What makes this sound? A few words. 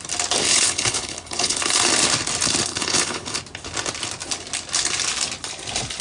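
crinkling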